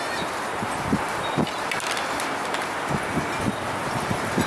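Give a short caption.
Two bull elk sparring with locked antlers.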